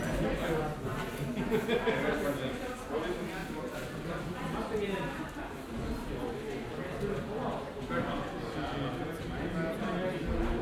Im Hörsaal Zentrum der Universität.
Der Klang von Studentenstimmen, die im Vorraum der Hörsäle auf die Vorlesungen warten.
Inside the auditorium center of the university.
Projekt - Stadtklang//: Hörorte - topographic field recordings and social ambiences